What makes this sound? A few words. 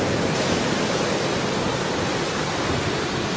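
ocean waves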